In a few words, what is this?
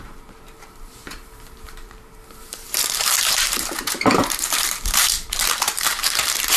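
pack wrapper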